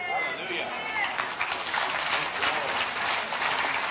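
A congregation applauding, the clapping taking over about a second in and carrying on evenly. A few faint voices respond at the start.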